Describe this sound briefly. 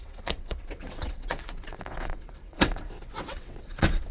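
Plastic dashboard trim of a Ram pickup being handled and pressed back into place, with rustling and several sharp clicks and snaps as its retaining clips seat into the dash.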